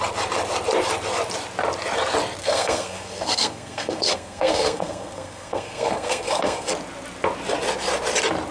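Kitchen knife cutting a raw fish fillet into pieces on a wooden cutting board: scraping, sawing strokes through the flesh and irregular knocks of the blade on the board, the loudest about four and a half seconds in.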